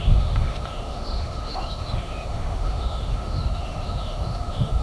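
Birdsong: a busy, continuous stream of quick chirps and warbles from small birds, over a low, uneven rumble and a faint steady hum.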